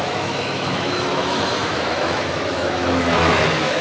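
Steady aircraft engine noise, swelling briefly near the end, with faint voices underneath.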